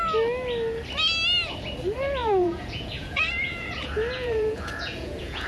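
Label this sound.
cat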